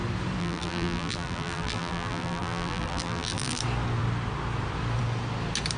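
Short runs of quick metallic clicks from a ratchet wrench being worked back and forth on the engine, about three and a half seconds in and again near the end. A few single clicks and a steady low background hum sound with them.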